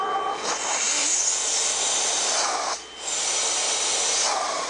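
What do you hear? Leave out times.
Ruwac FA2000 central vacuum's blower running with a steady rush of air.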